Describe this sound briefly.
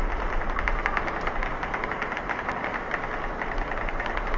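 Wheels of a rolling suitcase being pulled along a hard floor: a steady low rumble with a quick, dense clatter.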